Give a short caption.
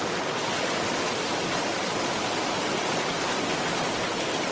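Lower Tahquamenon Falls' cascade pouring over rock ledges close by: loud, steady rushing and splashing of whitewater.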